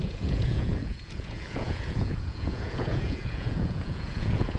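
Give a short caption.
Riding a Transition TR11 downhill mountain bike fast down dry dirt singletrack: continuous wind rush on the microphone and the rumble of knobby tyres over the dirt, broken by frequent short rattles and knocks from the bike over bumps.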